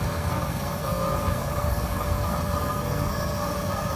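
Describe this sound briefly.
Steady rumbling background noise with hiss and a faint steady hum.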